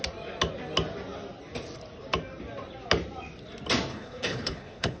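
Large knife chopping a tilapia on a wooden log chopping block: sharp knocks at an uneven pace, about two a second.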